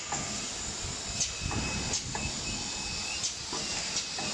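Automatic snack cartoning machine running: a steady mechanical clatter and hiss, with sharp clacks at uneven intervals of roughly a second as the pushers and flaps move packets into cartons.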